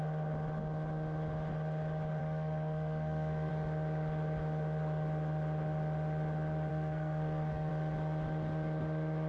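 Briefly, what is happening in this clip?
Yamaha water-jet outboard motor on a boat under way, running at a steady speed with an unchanging pitch.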